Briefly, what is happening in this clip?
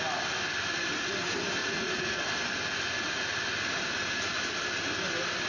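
Compound bubble-film machine running steadily, rollers and drive turning.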